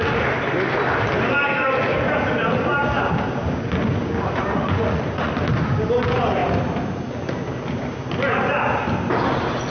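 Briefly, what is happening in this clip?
Basketball game in an echoing gym: indistinct voices of players and spectators calling out in several stretches, over scattered thuds of the ball bouncing on the hardwood floor.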